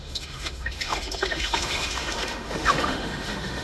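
Water poured from a large plastic graduated cylinder into a funnel, splashing and gurgling as it fills the cooling-water reservoir of a CO2 laser cutter. The pouring builds about a second in, with one louder splash near the end.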